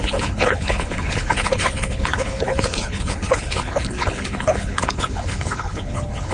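Four-week-old puppies suckling at their mother's teats: faint, irregular wet sucking and smacking clicks.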